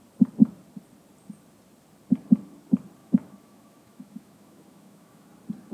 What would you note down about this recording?
woodpecker in village soundscape